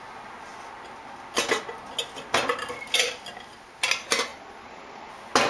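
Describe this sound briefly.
Pyrex glass dishes and metal binder clips clinking and knocking as the clamped glass cover is unclipped and lifted off an enamelware pot, in a string of separate sharp clicks.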